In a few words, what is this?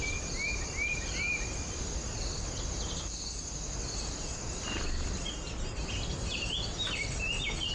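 insects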